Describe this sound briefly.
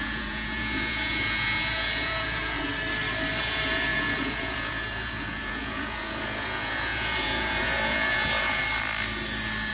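Vario scale model Schweizer 300C radio-controlled helicopter in flight: a steady mechanical whine of its rotors and drive, made of several tones.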